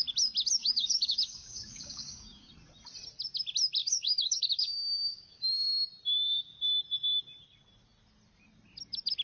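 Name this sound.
warbler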